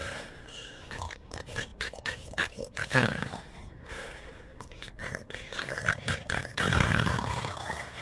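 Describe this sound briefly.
Snoring and grunting from sleeping Teletubbies.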